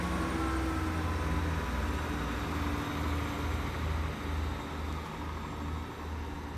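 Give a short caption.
Class 158 diesel multiple unit pulling away, its underfloor diesel engines running under power with a steady low rumble.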